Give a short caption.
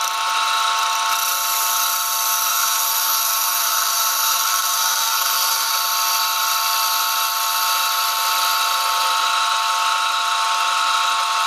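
Small metal lathe running, its motor and gearing giving a steady multi-tone whine over a hiss as the chuck spins a glued bamboo disc.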